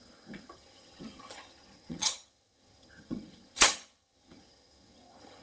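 A few faint knocks, then two sharp bangs about a second and a half apart, the second louder, each followed by a brief drop to near silence.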